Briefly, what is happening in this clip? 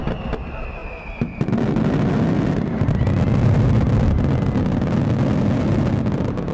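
Japanese star mine fireworks finale.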